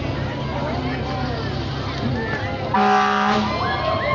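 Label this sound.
fire truck siren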